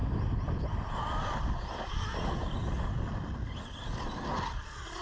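Arrma brushless electric RC truck running hard on dirt: the motor's whine rises and falls as the throttle is worked, over a loud rushing noise of tyres throwing dirt.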